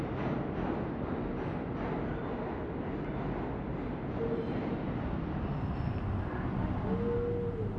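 New York subway station noise: a train running with a steady rumble and rattle, with two short whining tones in the second half.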